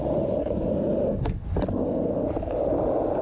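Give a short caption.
Skateboard wheels rolling over rough asphalt, a steady gritty rumble, while the rider pushes along. A handful of sharp clacks are scattered through it.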